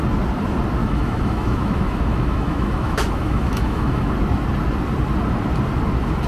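Steady low rumble inside an Airbus A320's cabin on the ground after landing, with a sharp click a little under three seconds in.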